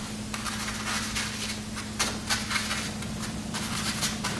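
Soft swishes of an ink-loaded Chinese painting brush stroking across paper, several short strokes a second or so apart.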